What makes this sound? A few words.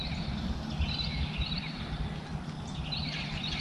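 bird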